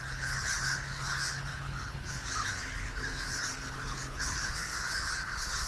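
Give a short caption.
A dense, steady chorus of many overlapping harsh bird calls, with a low rumble underneath.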